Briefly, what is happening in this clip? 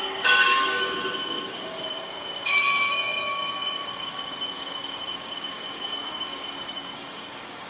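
Church altar bells rung at the consecration of the Mass, signalling the elevation of the host.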